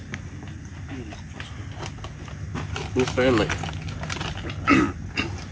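Short, indistinct bursts of voice about three and four and a half seconds in, over a low steady rumble.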